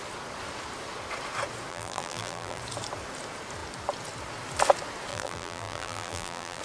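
Hands working a chopped chili-and-garlic seasoning into raw pig ears on a wooden board: scattered soft clicks and taps, with a sharper pair of clicks about four and a half seconds in, over a steady faint hiss.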